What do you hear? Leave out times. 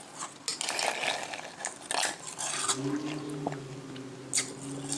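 A person biting and chewing soft Igloo ice, crisp crunches coming in irregular clusters with short pauses between bites.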